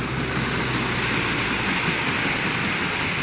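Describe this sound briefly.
JCB 530-70 telehandler's diesel engine running as it raises its boom and tips its loader bucket.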